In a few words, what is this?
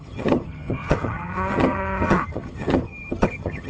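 cow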